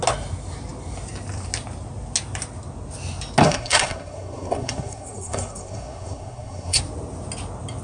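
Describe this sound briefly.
Scattered clicks and knocks from work on a car's windshield during its removal.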